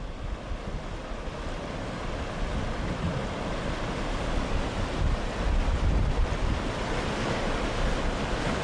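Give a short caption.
Fast river rapids rushing over rocks, a loud steady wash of water, with wind buffeting the microphone.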